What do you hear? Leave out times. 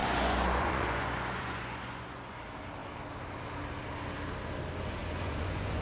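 Shinkansen bullet trains passing at high speed.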